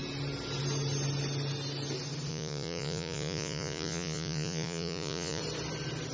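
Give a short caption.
Mesh watch band weaving machines running, a steady mechanical hum with a noisy rattle over it.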